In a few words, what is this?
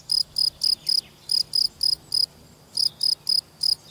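cricket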